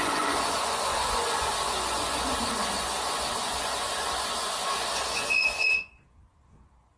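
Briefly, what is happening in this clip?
Rear hub motor of an electric fat bike spinning the raised rear wheel at top speed with no load: a steady electric whine with fat-tyre hum.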